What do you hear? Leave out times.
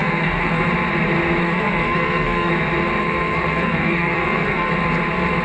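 Case IH tractor's diesel engine running steadily while pulling a field cultivator, heard from inside the cab.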